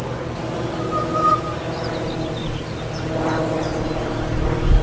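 Steady low engine drone with a few faint bird chirps, and a louder low rumble near the end.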